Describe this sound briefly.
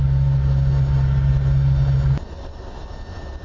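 Steady drone of a military cargo aircraft's engines heard from inside its cargo hold, in several cut-together stretches.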